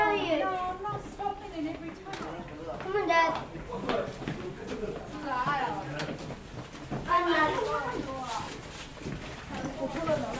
Mutianyu, Great Wall, China
walking, great wall of China, people
10 April 2010, 12:45